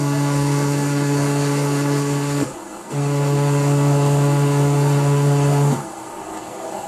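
Stepper motor spinning at a constant step rate, giving a steady pitched hum with overtones, in two runs of nearly three seconds each with a half-second stop between. Its step pulses are relayed through an Arduino Nano whose code still has conditionals and spurious GPIO writes, the version that puts timing jitter on the pulses.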